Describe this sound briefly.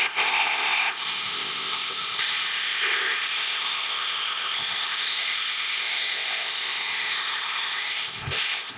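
Heavy electric drill driving a honing tool in a diesel engine's cylinder bore, polishing the bore.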